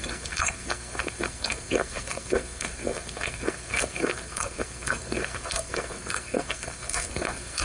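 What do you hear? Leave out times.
Close-miked chewing of raw yellow stingray wing sashimi.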